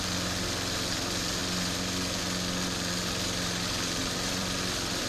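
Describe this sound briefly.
Toro Super Recycler lawn mower's 190cc Briggs & Stratton flathead engine running steadily at mowing speed while cutting tall grass.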